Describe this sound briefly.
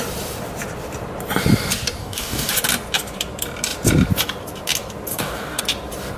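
A pen pressed along a plastic ruler, scoring grooves into a small piece of Depron foam.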